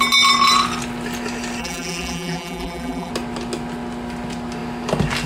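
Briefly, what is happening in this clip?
A brief ringing clink of glass.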